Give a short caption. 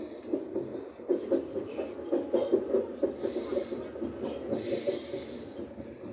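Electric suburban train running along the track, heard from inside the carriage: a steady rumble of wheels on rail with uneven clatter, and a hiss that comes and goes.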